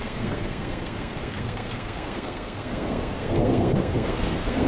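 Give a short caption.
Steady rain falling.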